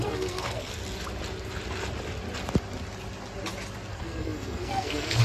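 Water trickling and splashing from a plastic fish bag held in a hand net, with voices in the background and one sharp click about two and a half seconds in.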